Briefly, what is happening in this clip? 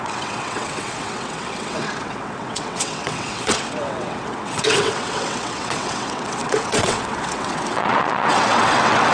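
Sharp knocks and clanks of a BMX bike being handled and ridden on concrete: a few single hits.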